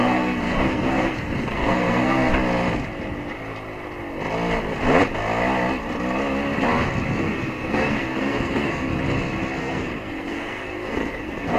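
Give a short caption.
Dirt bike engine riding a rough forest trail, its revs rising and falling again and again as the throttle is worked, with a few sharp knocks over the uneven ground.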